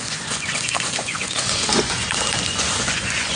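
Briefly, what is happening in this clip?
Chickens clucking faintly, with scattered soft clicks.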